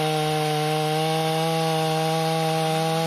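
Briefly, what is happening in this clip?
Stihl 038-clone two-stroke chainsaw running hard while ripping lengthwise through a beam of dry, tough timber: a steady high engine note with the chain cutting wood.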